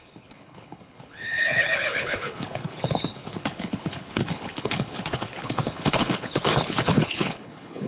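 A horse whinnies about one and a half seconds in, then rapid hoofbeats clatter on the ground, growing louder before cutting off near the end.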